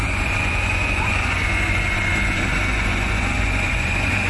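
Electric fishing reel's motor whining steadily as it winds in a hooked fish, the pitch wavering slightly with the load, over the steady low hum of the boat's engine.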